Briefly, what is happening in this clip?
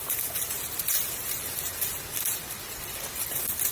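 Dry grass and twigs rustling and crackling close by as someone moves through brush.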